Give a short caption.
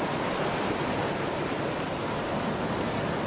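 Shallow rocky river rushing over stones and small rapids, a steady rush of water.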